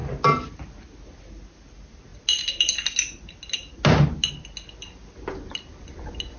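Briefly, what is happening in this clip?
Glassware and bottles handled on a table.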